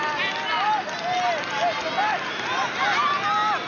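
High-pitched children's voices shouting and calling out in short cries, one after another, over a steady hum of background crowd noise.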